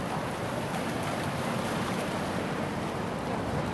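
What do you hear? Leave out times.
Steady ambience of sea waves washing under a low city rumble.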